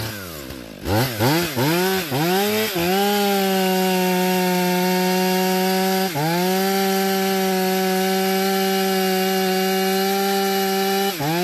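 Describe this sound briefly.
Stihl MS 500i fuel-injected two-stroke chainsaw revving in quick blips.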